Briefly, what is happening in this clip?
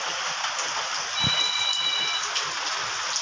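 Heavy steady rain falling on a corrugated metal roof and the flooded ground.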